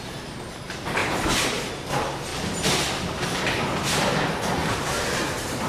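Duckpin bowling alley sounds: a steady low rumble of balls rolling on wooden lanes, broken four times by sharp clattering crashes that echo through the hall. The player's own small duckpin ball is released about three and a half seconds in and rolls down the lane.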